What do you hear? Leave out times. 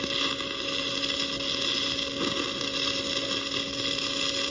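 Stick (SMAW) welding arc from a 1/8-inch Lincoln 5P E6010 electrode crackling and sputtering steadily with irregular pops as a fillet weld is run with a back-and-forth whip motion.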